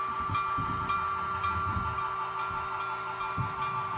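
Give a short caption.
Sound-equipped model railroad locomotive running, its sound playing a steady engine tone over a low rumble.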